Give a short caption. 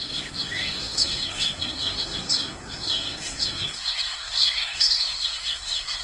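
Birds chirping continuously, many short high calls overlapping.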